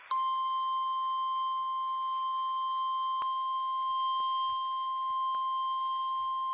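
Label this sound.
alert tone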